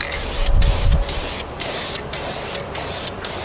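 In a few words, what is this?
spray can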